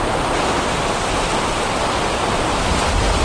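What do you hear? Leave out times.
Sea surf breaking and washing up a sandy beach, a steady rushing noise. A few brief low rumbles of wind buffet the microphone.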